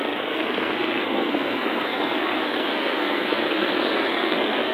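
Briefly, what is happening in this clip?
Steady engine and road noise heard while riding in dense city traffic full of motorcycles, with no distinct single event.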